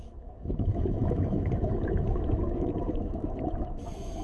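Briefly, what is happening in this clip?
Scuba diver breathing through a regulator underwater: a short hiss on each inhale.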